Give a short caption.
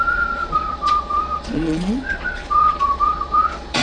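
A person whistling a wandering tune in short phrases, with cutlery and dishes clinking on the table.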